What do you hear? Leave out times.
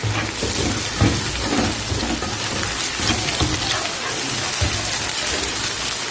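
Egg sizzling in hot oil in a non-stick frying pan while a spatula scrambles it, with repeated short scraping strokes.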